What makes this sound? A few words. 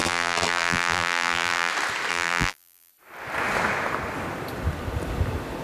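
audience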